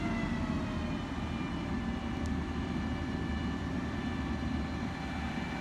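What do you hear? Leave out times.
Autocar ACX garbage truck's diesel engine revving up and down.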